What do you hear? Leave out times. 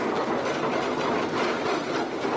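Metal-cutting bandsaw rolled on its wheels across a concrete shop floor.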